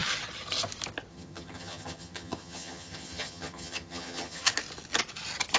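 Soft rustling and crinkling of a paper sticker sheet being bent and its stickers peeled off with tweezers, with a few light sharp clicks, the loudest about four and a half seconds in.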